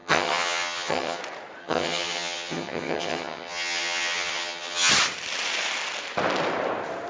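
New Year's fireworks and firecrackers going off: a string of about ten sharp bangs at uneven intervals, each trailing off in a long echo, with the loudest burst a little past halfway.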